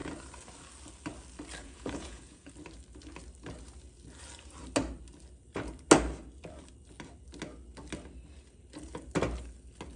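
Silicone spatula stirring and folding a thick, sticky halwa paste of cornflour, sugar syrup and ghee in a stainless steel pot. Irregular squelches, scrapes and knocks against the pot, the loudest about six seconds in.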